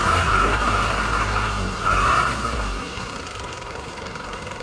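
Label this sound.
truck engine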